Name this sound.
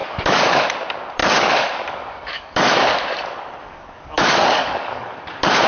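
handgun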